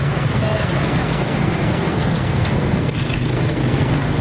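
Steady street traffic noise: a continuous low engine drone from passing motorcycles and other vehicles.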